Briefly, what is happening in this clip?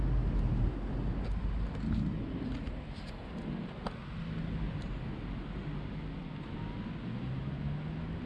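Road traffic close by: a bus, cars and a van running past over a steady low wind rumble on the microphone of a moving bicycle.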